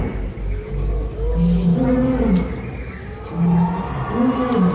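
Cheetah calling as it paces: short, low calls that rise and fall in pitch, repeated roughly once a second.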